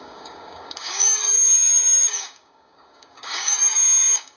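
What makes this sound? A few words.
cordless drill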